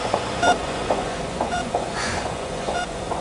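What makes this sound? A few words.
patient monitor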